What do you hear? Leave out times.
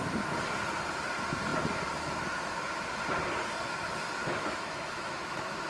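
Steam train's passenger coaches rolling along the rails, with scattered wheel clicks and knocks over the rail joints. The sound slowly fades as the train pulls away.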